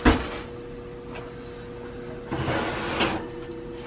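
Electric oven door pulled open, with a click and a clack in the first third of a second. About two and a half seconds in comes a scraping rattle of about a second as the oven rack holding the cast-iron pan slides forward. A faint steady hum runs underneath.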